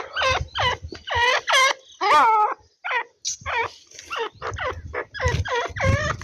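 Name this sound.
francolin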